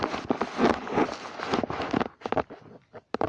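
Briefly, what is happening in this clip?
Crackling and sharp clicks of something rubbing and knocking right at the microphone, in uneven bursts with short breaks.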